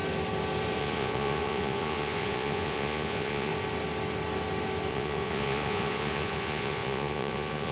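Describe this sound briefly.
Sawmill band saw and its electric drive motor running steadily: a continuous machine hum with several held tones.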